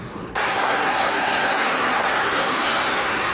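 Ice hockey arena sound: a steady hiss of rink and crowd noise that starts abruptly about half a second in, with a single sharp knock near the end.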